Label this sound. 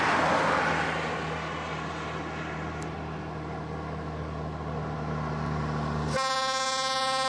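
truck horn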